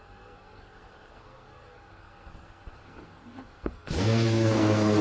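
An electric sander with 180-grit paper switches on about four seconds in, after a few light knocks. Its motor spins up and then runs steadily with a hiss of sanding, used here on filler in a plastic wheel trim.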